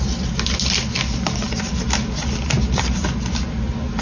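Baseball cards and plastic card holders being handled: a string of light clicks and soft rustles, the sharpest just before a second in and again past two and a half seconds.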